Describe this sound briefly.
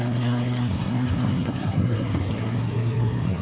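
Heavy vehicle engine running steadily with a low, even drone.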